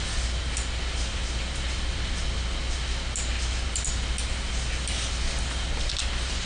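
Computer mouse buttons clicking, about eight sharp clicks at irregular intervals while mesh edges are being selected, over a steady low hum.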